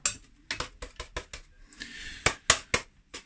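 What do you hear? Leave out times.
A carrot grated on a metal box grater into a glass bowl.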